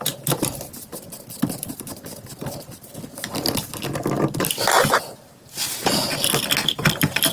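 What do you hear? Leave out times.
Small clicks, taps and scrapes of hand tools working on an electrical wall outlet: a wire stripper on the ground wire, a screwdriver turning the metal mounting screws, and the plastic outlet and wall plate being handled.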